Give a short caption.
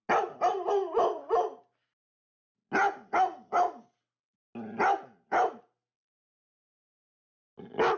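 German Shepherd barking in volleys of two to about seven quick, sharp barks, with short stretches of silence between them.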